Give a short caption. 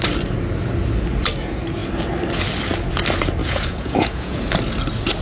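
Hand bulb planter pushed into crumbly garden soil and lifted out, with the crunch and crackle of soil clods and scattered clicks as the metal meets stones.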